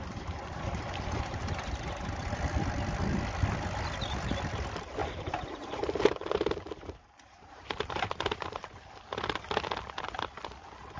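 Wind on the microphone and tyre rumble from a bicycle rolling along an asphalt road. The noise dips sharply about seven seconds in, then comes back in uneven gusts.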